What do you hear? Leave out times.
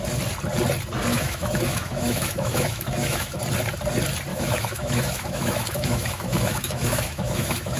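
Brastemp Total BWL09A top-loading washing machine agitating its load in the rinse on the 'turbo' setting: water and clothes churning with a steady, rapid rhythm.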